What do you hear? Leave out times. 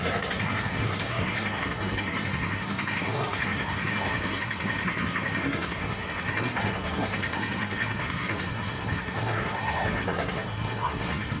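Steady running noise of a moving passenger train heard from inside a coach: wheels on the rails and rushing air, with faint voices underneath.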